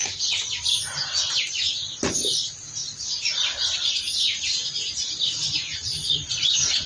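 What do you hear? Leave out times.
Dry wheat grains rubbed and sifted between hands over a bucket, a dense, continuous rustling. A bird chirps at regular intervals in the background.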